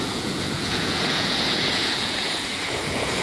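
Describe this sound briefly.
Small waves washing onto a sandy beach, with wind on the microphone.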